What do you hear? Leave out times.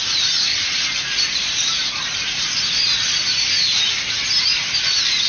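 A flock of hundreds of birds massed in the treetops, all calling at once: a dense, unbroken chatter of many short, overlapping high calls.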